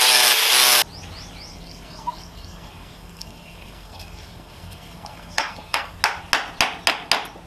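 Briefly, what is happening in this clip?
Handheld angle grinder with an abrasive disc shaping a wooden machete handle.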